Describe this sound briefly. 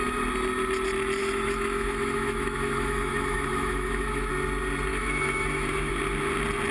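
Datsun 260Z race car's inline-six engine heard from inside the cockpit, running hard under load.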